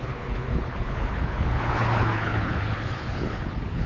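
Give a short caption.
Street traffic: motor vehicles running close by.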